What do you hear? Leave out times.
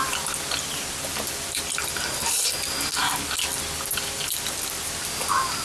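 Someone eating soup from a steel bowl with a steel spoon: sharp clinks of the spoon against the bowl, a few sips from the spoon and chewing.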